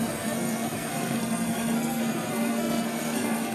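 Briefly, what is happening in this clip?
Electric hair clipper running with a steady buzz while fading short hair.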